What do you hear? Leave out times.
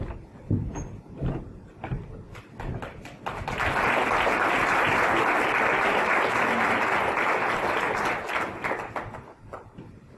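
A few scattered knocks and thumps.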